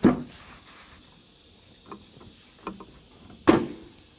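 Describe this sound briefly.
Hard plastic knocks and taps as a GMC Yukon's tail light housing is fitted and pushed into place against the truck body, about five loud ones spread out with lighter clicks between.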